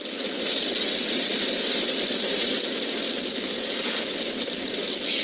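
Steady road and wind noise inside a car's cabin while it drives at highway speed.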